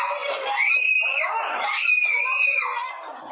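Children screaming in distress: three long, high-pitched screams in a row.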